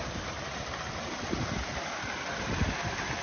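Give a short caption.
A small freshwater waterfall pouring and splashing steadily over a person standing under it, close to the microphone.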